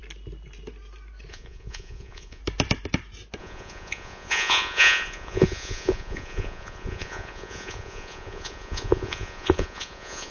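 Stainless steel plates clinking and scraping as rice is tipped onto plates and curry plates are handled: a quick run of sharp knocks about three seconds in, a longer scrape a second or two later, and scattered light clicks after.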